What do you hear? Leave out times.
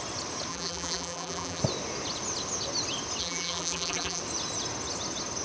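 Field ambience of many birds singing short chirps and trills over a steady high insect drone.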